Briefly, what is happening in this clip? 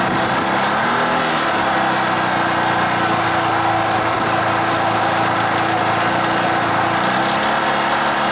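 Off-road vehicle's engine running as it drives over sand trails.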